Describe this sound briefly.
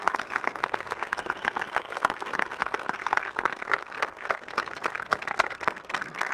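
Outdoor crowd of spectators clapping and applauding, a dense, steady patter of many hands.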